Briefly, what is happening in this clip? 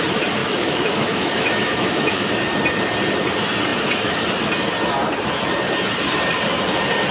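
Large marine diesel engine running, heard up close: a loud, steady din of rapid mechanical clatter that does not change.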